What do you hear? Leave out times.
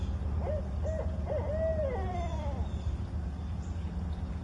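Barred owls hooting.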